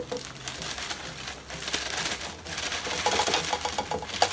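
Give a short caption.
Tarantula substrate pouring from a plastic bag into a small plastic enclosure, the bag crinkling as it is shaken out: a continuous dense patter of fine rapid ticks.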